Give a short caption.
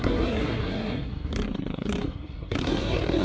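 A 2006 Honda CRF450R's four-stroke single-cylinder engine, breathing through an FMF full exhaust system, revving up and falling off again and again as the throttle is worked through the sand. Wind buffets the microphone in gusts.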